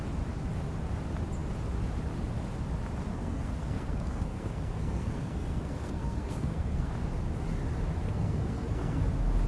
La Rochefoucauld, Paris, France - Street cleaning
People are cleaning street, early on the morning. Water is flowing everywhere from drains.